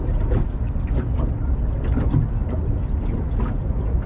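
Steady, low wind rumble on the microphone over water slapping against a small fishing boat's hull, with a few faint scattered ticks.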